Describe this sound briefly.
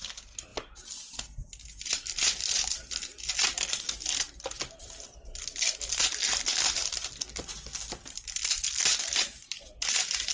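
Foil wrappers of Panini Court Kings basketball card packs crinkling and tearing as they are ripped open by hand, in uneven spells of crackling with short lulls.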